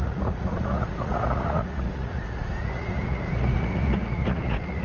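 Wind buffeting the microphone over the low, steady rumble of a vehicle driving along a concrete road. A faint high whine comes in about halfway through.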